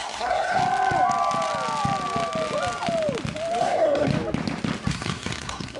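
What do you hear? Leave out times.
Consumer firework cake going off.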